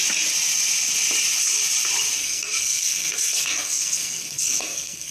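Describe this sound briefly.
Water poured into a hot kadai of frying onion-tomato masala sizzles, and a perforated ladle stirs it, clicking and scraping against the aluminium pan several times.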